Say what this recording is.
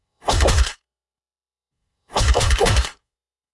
Sound effects > Human sounds and actions
kick w bone crunch inspired by tmnt 2012 w whoosh
sounds of punches inspired by tmnt 2012 w combo punches.
swoosh, martial-arts, crunch, fighting, kill, combat, brawl, break, whip, air, TMNT, karate, punch, hit, jeffshiffman, kung-fu, fight, battle, melee, hand-to-hand, combo, martialarts, bone, fist, kick, hand, fighter, ninjutsu, punching, attack